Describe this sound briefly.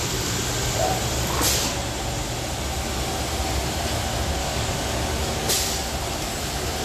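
Pneumatic piston paste filling machine cycling.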